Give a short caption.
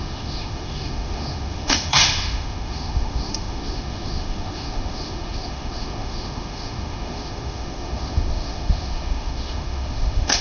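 Two slingshot shots with flat latex bands: each is a sharp snap as the bands are released.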